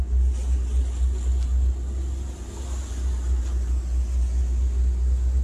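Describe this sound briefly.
Tugboat's engine running, with a heavy low rumble that swells and fades irregularly.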